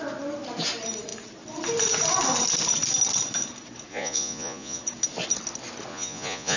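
A small dog rubbing its head and rolling on a shaggy rug, its fur scraping and rustling against the carpet, with a few small dog noises; the loudest stretch of scrubbing comes about two seconds in and lasts about a second and a half. It is trying to shake water out of its ears after a bath.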